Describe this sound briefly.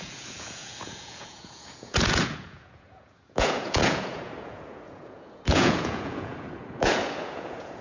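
Sky Bacon Viva Mexico firework cake.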